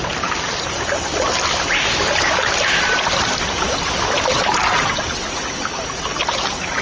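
Steady, hissing forest ambience, with a few faint rising and falling calls between about one and a half and four and a half seconds in.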